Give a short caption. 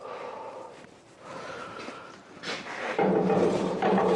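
Metal clanks and knocks from a welded steel tiller arm being fitted and handled on a boat's stern. The knocks are irregular and several of them ring briefly.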